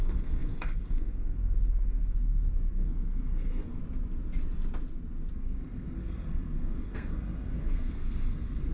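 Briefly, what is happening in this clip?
Double-decker bus running, heard from inside the cabin: a heavy, steady low engine and road rumble with scattered rattles and clicks.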